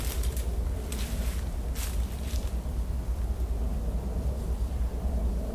Temse, Belgium - Op Adem
A soundwalk by Jelle Van Nuffel from downtown Temse to Wildfordkaai Temse (Belgium)